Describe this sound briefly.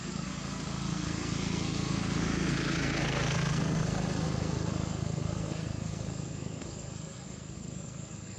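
A motor vehicle passing by.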